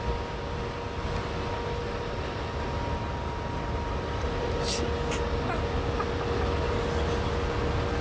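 Steady low outdoor rumble with a faint steady hum over it, and a couple of brief clicks about four and a half and five and a half seconds in; the sound breaks off suddenly shortly before the end.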